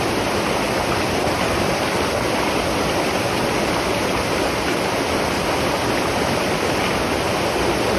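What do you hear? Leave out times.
River water flowing in a steady, even rush.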